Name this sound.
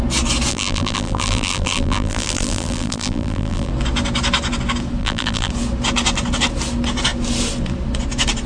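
pen on paper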